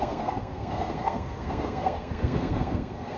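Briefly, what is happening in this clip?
Indian Railways express train passing at speed close by.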